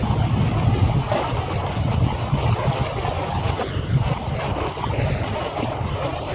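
Waterfront ambience played back five times fast: a steady noisy rush of wind on the microphone and water, with a low rumble underneath.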